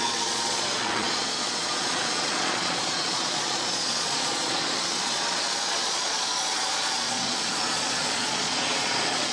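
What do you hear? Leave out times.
Grinding head of a PNMD-1400 crusher-blade sharpening machine grinding a straight plastic-crusher knife wet, under a coolant spray: a steady, even grinding hiss with a low motor hum beneath it.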